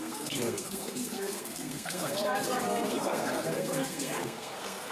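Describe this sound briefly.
Indistinct talk of several people in a mine tunnel, over a steady hiss.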